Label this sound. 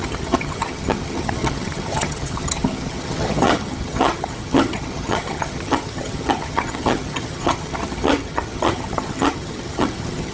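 chewing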